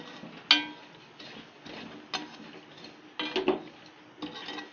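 Metal spoon scraping around a stainless steel pan, stirring dry desiccated coconut and sugar, with about four sharp ringing clinks of metal on metal.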